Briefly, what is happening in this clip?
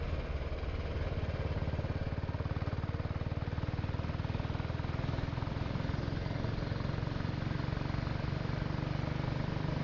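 Royal Enfield Bullet's single-cylinder engine running steadily as the motorcycle cruises at road speed, with wind and road noise rushing past.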